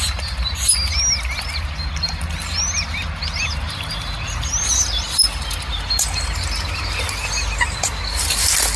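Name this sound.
songbird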